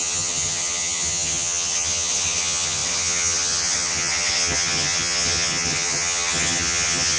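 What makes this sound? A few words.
angle grinder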